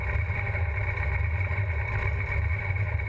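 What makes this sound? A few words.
car engine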